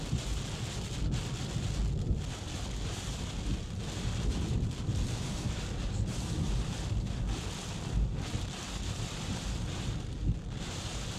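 Typhoon gusts driving heavy rain against a car, heard from inside the car: a steady hiss of rain on the windscreen and body over a low rumble of very strong gusts.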